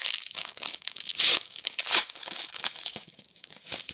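Foil wrapper of a Panini basketball trading-card pack being torn open and crinkled in the hands. The two loudest rips come about a second and a half and two seconds in, then it thins to lighter rustling near the end.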